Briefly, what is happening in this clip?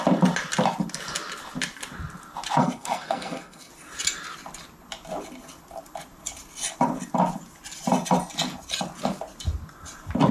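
Small screwdriver working the screws of a circuit board's screw terminal block while wires and the board are handled: irregular light clicks, taps and scrapes with a few soft knocks.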